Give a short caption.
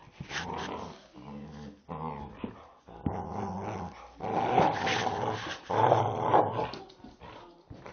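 Staffordshire Bull Terrier growling and grumbling in play.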